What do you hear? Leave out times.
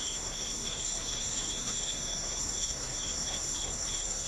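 Night insects calling.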